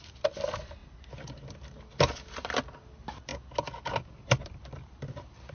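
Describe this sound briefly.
Scattered knocks, clicks and rustles of objects being handled inside a car.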